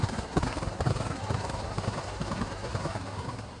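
Fountain water falling steadily in a sheet over a stone ledge into its pool, with irregular low thumps in the first second and a half.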